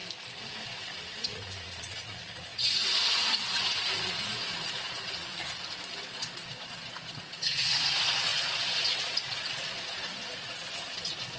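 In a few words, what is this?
frying fish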